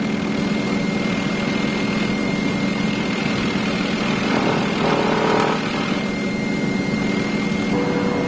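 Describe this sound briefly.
MD 530F Cayuse Warrior helicopter in flight: its single turboshaft engine and rotors make a steady drone with a constant whine.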